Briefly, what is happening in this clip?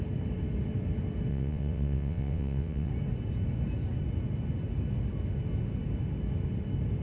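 Steady cabin roar of a Boeing 737-800 in flight, heard inside the cabin by the wing: its CFM56-7B turbofans and the rush of air, with a thin steady whine above the low rumble.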